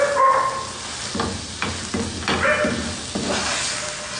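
Plastic spatula stirring and scraping thick carrot halwa around a nonstick frying pan, with a soft sizzle of ghee underneath. Each stroke scrapes irregularly. The halwa is cooked down and ready.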